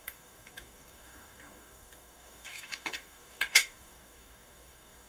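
Light plastic clicks and taps from handling a small clear plastic case and the two phonograph styluses taken out of it, set down on a microscope stage. The taps are scattered at first, a cluster comes about two and a half seconds in, and a sharp double click, the loudest, comes about three and a half seconds in.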